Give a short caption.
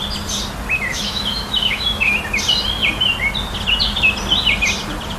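Small songbirds singing.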